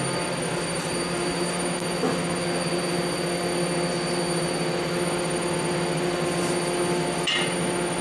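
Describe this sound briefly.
Steady hum of bakery machinery holding several constant tones.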